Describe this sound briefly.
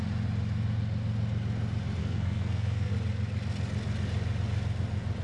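Diesel-electric freight locomotives passing close by under power: a steady, loud low engine drone.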